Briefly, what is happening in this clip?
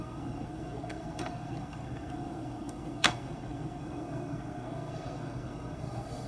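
Steady electric hum of a LEGO train motor running.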